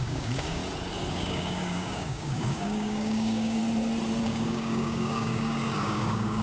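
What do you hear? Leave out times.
Jet ski engine revving up and down in short bursts.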